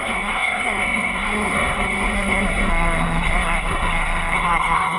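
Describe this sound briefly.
Motorcycle ridden hard on a racetrack.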